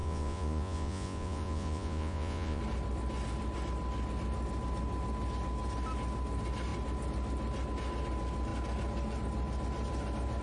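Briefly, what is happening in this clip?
Diesel locomotive running, heard from inside its cab.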